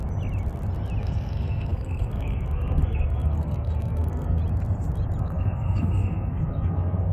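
Wind buffeting the microphone in an open field, a steady low rumble. Faint bird chirps come and go, and three short, evenly spaced beeps sound in the middle.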